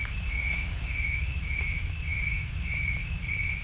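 A cricket chirping steadily, about two high, even chirps a second, over a faint low background rumble.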